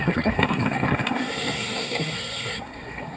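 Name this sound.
water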